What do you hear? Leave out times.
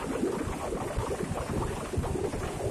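Firecrackers packed inside burning Dussehra effigies going off in a loud, dense, continuous crackle of rapid pops.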